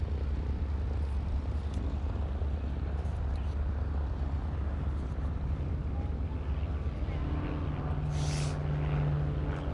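Low rumbling wind buffeting the microphone of a moving camera. A steady engine hum comes in about seven seconds in, and there is a brief hiss near the end.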